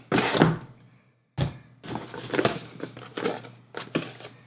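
Handling and opening a small accessory box on a desk: a thunk early on as it is knocked or set down, then rustling and crinkling of the packaging with a few light knocks.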